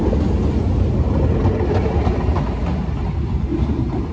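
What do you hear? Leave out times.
Old Circumvesuviana FE220 narrow-gauge electric train pulling out of the station.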